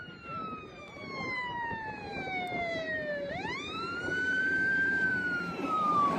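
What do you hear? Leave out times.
Emergency vehicle siren in a slow wail.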